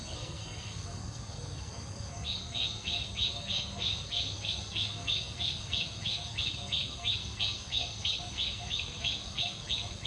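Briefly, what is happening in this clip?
Forest ambience: a steady high insect drone with a few scattered bird chirps.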